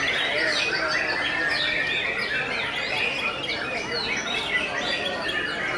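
Many caged white-rumped shamas singing at once, a dense unbroken tangle of overlapping whistled phrases with no pause.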